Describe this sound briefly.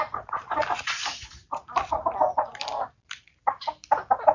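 A chicken clucking in four short bouts, each a rapid run of clucks.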